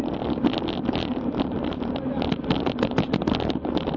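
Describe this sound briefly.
Wind buffeting the microphone of a bike-mounted action camera on a road bike coasting downhill, over a steady rumble of tyres on asphalt.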